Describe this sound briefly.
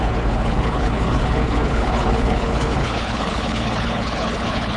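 Ford 7710 tractor engine running steadily under way, heard from inside the cab.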